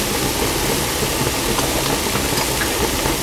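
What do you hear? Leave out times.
A pot of fried mushrooms and flour sizzling and bubbling steadily on the stove as cream is poured in from a carton.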